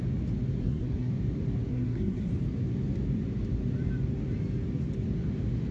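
Airliner cabin noise in flight: a steady, deep rumble of the jet engines and airflow, with a faint steady hum.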